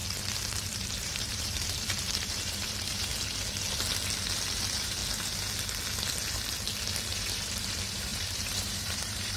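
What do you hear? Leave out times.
Oil sizzling and crackling steadily around a whole masala-coated fish shallow-frying on a flat iron pan.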